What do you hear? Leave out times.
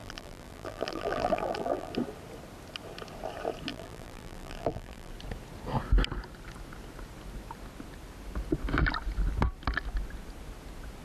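Shallow seawater sloshing and splashing around an action camera as it dips in and out of the water, with many irregular sharp knocks and clicks and a low rumble.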